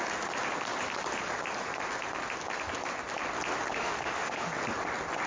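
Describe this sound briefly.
An audience applauding.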